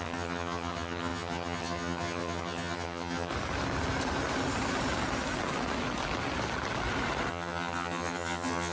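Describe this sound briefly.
Steady rain falling, a dense even hiss full of small drop ticks.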